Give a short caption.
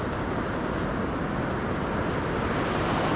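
Steady rush of ocean surf with wind buffeting the microphone.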